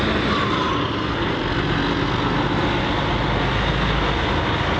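Truck engine running, a loud steady drone that holds level throughout.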